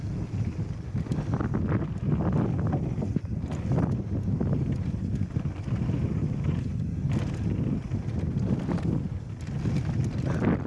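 Wind noise on a helmet-mounted action camera's microphone as a mountain bike descends a rough dirt trail at speed. Scattered short knocks and rattles come from the bike over bumps.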